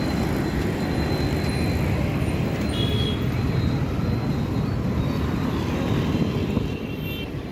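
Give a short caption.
Busy city road traffic: a steady rumble of buses, auto-rickshaws and motorbikes passing close by.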